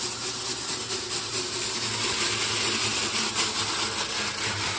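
Drill spinning a dryer-vent cleaning brush on extension rods inside a corrugated foil dryer hose: a steady, loud scrubbing hiss from the bristles on the foil, with the drill motor's hum under it.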